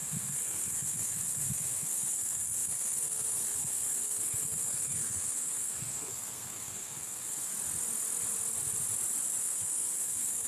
Eisenacher Straße, Ehrenberg/Seiferts (Rhön) - Rhönschafhotel.Schäferwagen
Ehrenberg, Germany, 25 July 2013, ~15:00